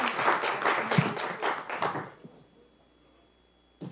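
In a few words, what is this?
applause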